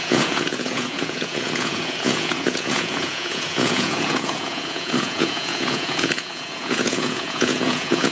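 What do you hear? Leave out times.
Electric hand mixer running continuously, its wire beaters whipping egg whites and sugar in a plastic bowl as flour is added.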